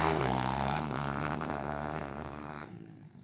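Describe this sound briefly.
Motocross dirt bike engine revving hard as it jumps past close by, its pitch swinging up and down with the throttle.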